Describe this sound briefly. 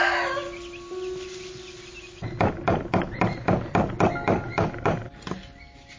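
Steel cleaver chopping spring onions on a wooden chopping board.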